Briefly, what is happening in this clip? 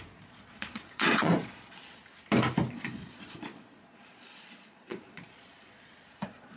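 A staple gun fastening upholstery wadding to a wooden seat board.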